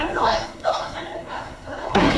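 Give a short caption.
Voices talking in a room.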